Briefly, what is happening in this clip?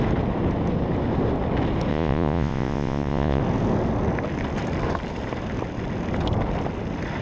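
Wind buffeting the microphone over the rumble of a Kona Process 134 mountain bike's tyres rolling down a sandy, rocky dirt trail, with frequent clicks and rattles from the bike over the rocks.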